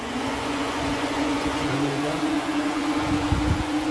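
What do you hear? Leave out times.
Aftermarket electric radiator cooling fan switched on. It spins up.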